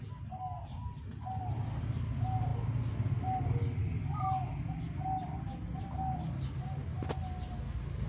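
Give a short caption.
Caged zebra doves (perkutut) cooing.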